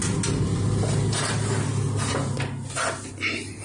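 A faint low hum that fades out about two and a half seconds in, with several light clicks and knocks scattered through it.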